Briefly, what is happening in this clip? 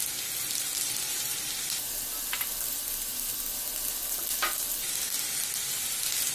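Potato slices sizzling in hot oil in a frying pan while a spatula scrapes and turns them, with a few clicks of the spatula against the pan.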